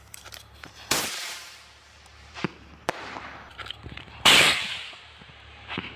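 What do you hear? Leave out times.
Firework rocket going off after remote-controlled ignition.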